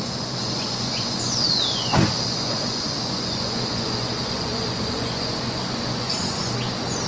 Suffex Green Ln NW, Atlanta, GA, USA - A Summer Evening w/ Cicadas
The sound of a typical summer evening near Atlanta, GA. Aside from the typical neighborhood sounds captured in previous recordings, the cicada chorus is particularly prominent around the evening and twilight hours. They start every day at about 5:30 or 6:00 (perhaps even earlier), and they continue their chorus until nightfall (at which time we get a distinctly different chorus consisting of various nocturnal insects). These are annual cicadas, meaning we hear them every single year, and are thus distinct from the 17-year cicadas being heard in other places in the country.
Georgia, United States, 28 June 2021